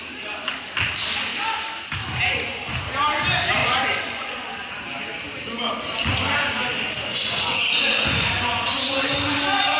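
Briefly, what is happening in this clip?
Basketball bouncing on a hardwood gym floor during live play, with scattered voices of players and onlookers, echoing in a large hall.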